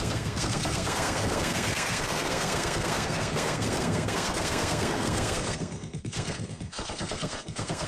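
Sustained rapid automatic gunfire, densely packed shots for about six and a half seconds, then thinning to scattered shots. A steadier noise comes in near the end.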